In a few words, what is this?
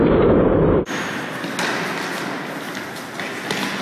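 football kicks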